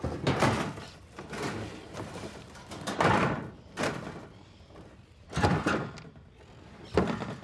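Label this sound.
handling gear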